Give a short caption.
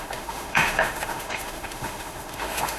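A spoon stirring a thick stew in a stainless steel pan.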